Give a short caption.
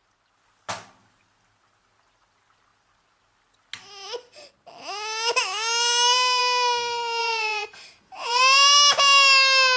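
A single sharp click.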